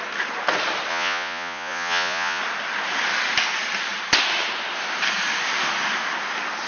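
Ice hockey play: a steady hiss of skates on the ice and rink noise, with several sharp clacks of sticks and puck, the loudest about four seconds in.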